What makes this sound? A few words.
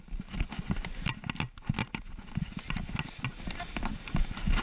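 dog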